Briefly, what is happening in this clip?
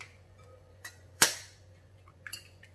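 Raw eggs being cracked with a kitchen knife over a glass bowl, one after another: a string of sharp taps and cracks of the blade on the shells.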